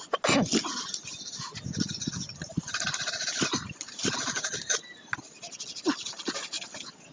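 Knife cutting and scraping through the skin and flesh of a singed pig carcass, a run of rasping strokes, with one sharp knock about half a second in.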